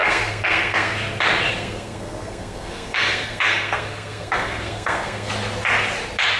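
Chalk writing on a chalkboard: about a dozen sharp taps and short scrapes as letters are written, in quick runs with a pause of about a second near the middle.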